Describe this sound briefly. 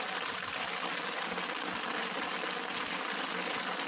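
Steady rain falling on leafy potted plants and flowers, a dense even patter of countless small drops.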